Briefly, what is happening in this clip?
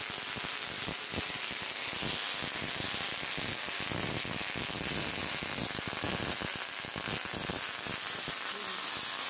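Homemade spark-gap Tesla coil running, its electric arcs crackling and buzzing continuously.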